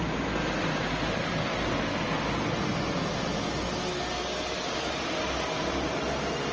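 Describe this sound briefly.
Diesel train running at the station.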